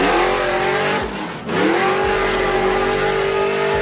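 A fourth-generation Chevrolet Camaro launching down a drag strip at full throttle. The engine note climbs steeply, drops briefly at a gear shift about one and a half seconds in, then climbs again and holds high.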